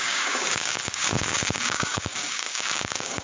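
Curry paste and oil in a hot steel wok sizzling hard, with freshly added coconut milk, and spitting with many sharp crackles while it is stirred with a wooden spatula.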